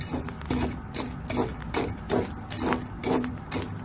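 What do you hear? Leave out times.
Metal spatula stirring and scraping coarse salt and black chickpeas around a hot pan as the chickpeas dry-roast in the salt.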